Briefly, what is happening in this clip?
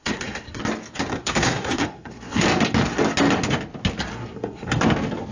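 Sheet-steel PC tower side panel being fitted back onto the case.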